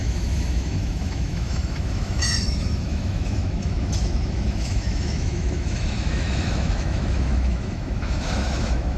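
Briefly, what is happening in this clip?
CSX freight cars (covered hoppers and boxcars) rolling past at a grade crossing: a steady, loud, low rumble of steel wheels on the rails.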